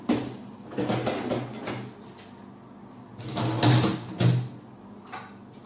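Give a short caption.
Dishwasher being opened and loaded: the door dropping open, the wire racks rattling as they are pulled out, and glass bowls set into the upper rack, giving irregular clatters, knocks and clinks of glass on metal wire.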